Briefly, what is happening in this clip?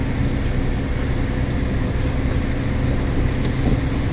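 MAN TGS 18.400 truck's inline-six diesel engine running steadily at low revs in a high gear, heard from inside the cab, with tyre and road noise.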